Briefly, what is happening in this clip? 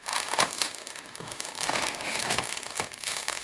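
Packaging being handled as the cardboard box of a 2.5-inch external hard-drive case is opened and the enclosure is pulled out of its wrapping: irregular crinkling, rustling and tearing with sharp little clicks.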